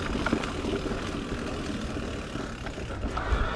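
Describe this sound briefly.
Niner RIP E9 electric mountain bike ridden along a dirt trail: wind buffets the camera microphone in low gusts, over a steady rumble of tyres and small clicks and rattles from the bike.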